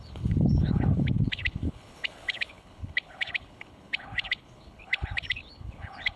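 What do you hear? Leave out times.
Quail calling over and over in short, sharp high notes, some of them quick runs of the same note.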